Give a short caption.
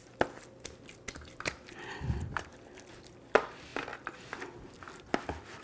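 Hands pressing and shifting a raw, seasoned leg of lamb in an aluminium roasting pan: irregular rustling and handling noise with a few sharp knocks.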